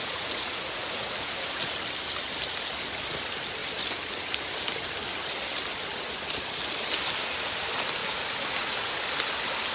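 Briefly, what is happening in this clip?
Shallow woodland stream running over stones.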